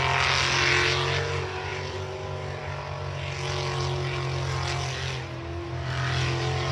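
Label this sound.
boat engine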